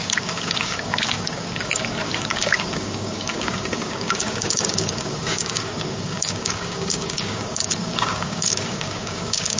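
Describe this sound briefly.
Pearls clicking against one another and against the mussel shell as fingers pick them out of the wet flesh of an opened freshwater mussel, with soft wet squishing.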